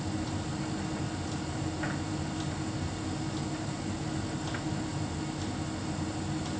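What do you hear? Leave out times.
Hotpoint heat pump tumble dryer running.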